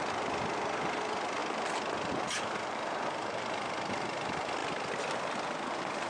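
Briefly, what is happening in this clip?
The 2013 Audi Q5's 2.0-litre turbo four-cylinder idling, heard from behind the SUV, under steady wind noise on the microphone.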